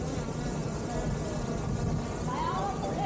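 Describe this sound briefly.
DJI Mini 4 Pro drone in flight, its propellers buzzing steadily.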